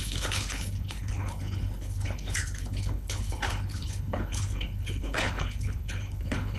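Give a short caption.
Close-miked mouth sounds of a person eating biryani and meat curry by hand: wet chewing, biting and lip smacking in quick irregular bursts.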